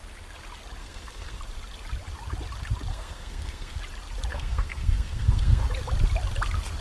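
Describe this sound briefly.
Small river's water trickling and splashing in many small ticks around a wading angler.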